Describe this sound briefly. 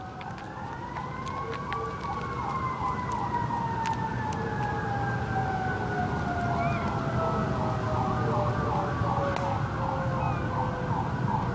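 Several fire truck sirens wailing at once, their pitches slowly rising and falling over one another.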